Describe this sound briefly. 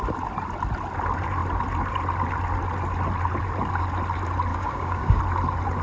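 Haswing 12-volt, 55-pound-thrust bow-mount electric trolling motor running steadily, pushing a kayak, with a steady whine and water rushing along the hull.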